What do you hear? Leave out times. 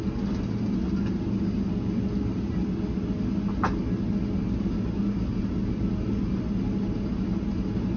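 Steady low cabin rumble of a Boeing 777-300ER taxiing after landing, its GE90 engines at idle, heard from inside the passenger cabin, with a few faint clicks.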